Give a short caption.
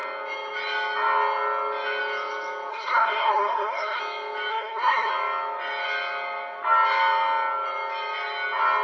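Church bells chiming.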